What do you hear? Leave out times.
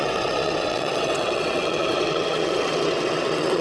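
Radio-controlled MB-trac model tractor running while it tows a loaded trailer through soil.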